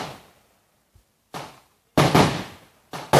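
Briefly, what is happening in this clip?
Gunshots from other shooters on the range.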